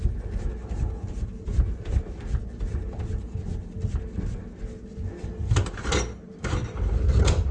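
Drum drain-cleaning machine running, its cable turning in a kitchen sink drain line with a steady low rumble and rattle, and a few sharp clanks in the last three seconds.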